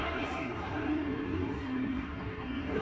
brass band rehearsing in the pub in Liben.